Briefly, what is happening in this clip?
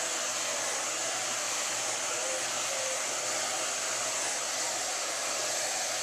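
Handheld hair dryer with a comb nozzle blowing steadily as it dries and straightens natural hair in a blowout.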